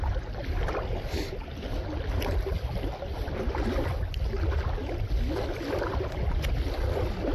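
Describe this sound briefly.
Steady low rumble of wind on the microphone in the rain, with light irregular rustling and patter as a wet magnet-fishing rope is pulled in hand over hand.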